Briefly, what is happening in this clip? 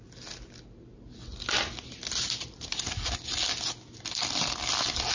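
Rubber-gloved hands opening a Kinder Joy capsule: bursts of crinkling and tearing from its peel-off seal and wrapping, with a few sharp clicks.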